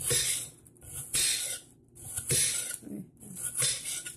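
A kitchen knife slicing through an onion onto a wooden cutting board: about four separate cuts, roughly a second apart, each a sharp knock with a short crunch.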